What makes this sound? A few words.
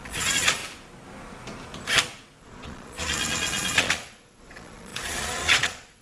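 cordless drill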